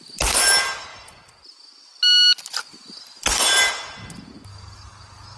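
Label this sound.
pistol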